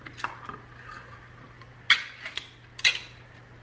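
A 15-ounce metal can of tomato sauce being opened by hand: a handful of sharp metallic clicks and snaps, the loudest about two and three seconds in.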